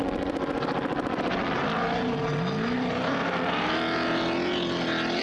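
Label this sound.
race truck engine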